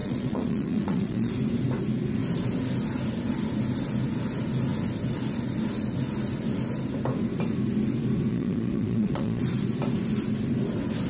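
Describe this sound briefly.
Commercial wok burner running at full flame with a steady low roar, under the sizzle and bubbling of mapo tofu sauce reducing with silken tofu in the wok. A few light clicks of a metal ladle against the wok.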